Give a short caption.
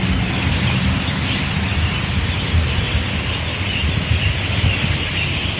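Outdoor night ambience: a steady, dense high-pitched chirring chorus with a low rumble underneath.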